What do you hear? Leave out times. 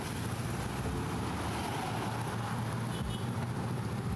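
Motor vehicle engine running steadily close by, a loud, constant low hum with no pauses.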